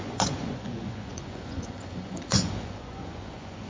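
Two sharp clicks at a computer, about two seconds apart, the second the louder, with a few faint ticks between them.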